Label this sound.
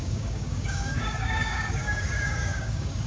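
rooster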